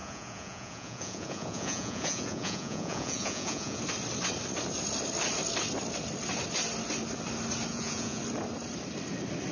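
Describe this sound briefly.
A passenger express train running, heard from an open carriage window.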